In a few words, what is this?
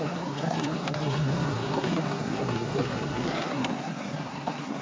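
boat motor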